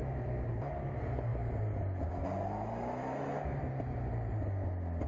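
UAZ-469 off-roader's engine running hard under load as it crawls through a deep mud rut. The revs rise and fall, with a climb about halfway through.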